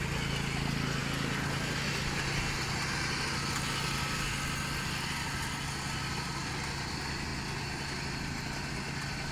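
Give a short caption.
Small gasoline engine of a homemade tracked halftrack running steadily.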